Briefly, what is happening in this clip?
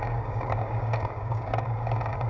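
Steady, loud low rumble of wind and road vibration picked up by a handlebar-mounted GoPro Hero 4 on a moving bicycle, with many small clicks and knocks from bumps in the pavement.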